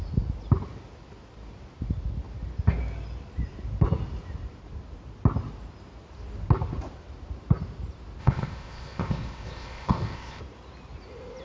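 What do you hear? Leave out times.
Basketball bouncing on an outdoor hard court.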